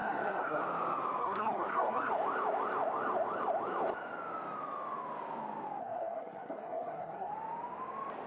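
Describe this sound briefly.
Ambulance siren wailing up slowly.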